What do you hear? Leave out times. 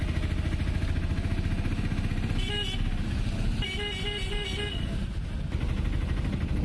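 Steady engine and road rumble from a small vehicle riding along a street.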